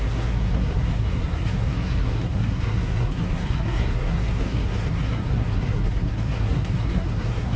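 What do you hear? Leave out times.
Steady engine and road noise inside a moving vehicle: a low drone with an even hiss above it.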